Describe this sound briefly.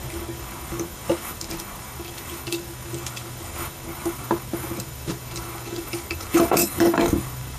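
Scattered clicks, clinks and knocks of metal and polymer parts and a screwdriver as a vertical grip is screwed onto an aluminium rifle chassis.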